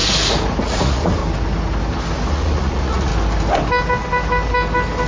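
Single-deck bus engine running with a steady low rumble, with a short hiss of air as the doors open at the start. A sharp knock comes at about three and a half seconds, then a light tune of repeated clear notes begins.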